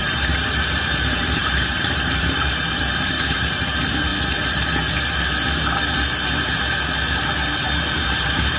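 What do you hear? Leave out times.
Bathroom sink tap left running into the basin: a steady rush of water with a thin, steady high tone in it.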